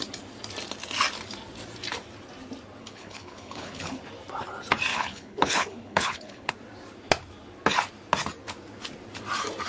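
A large knife scraping over a reef cod and the wooden cutting board, with sharp knocks of the blade on the board, busier in the second half.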